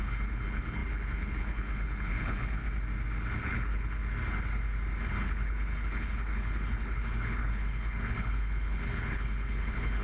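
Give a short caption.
An engine running steadily at a constant speed, with no revving or change in pitch.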